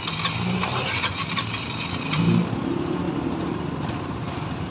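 Motorstar Easyride 150P scooter's 150 cc single-cylinder engine running steadily at idle.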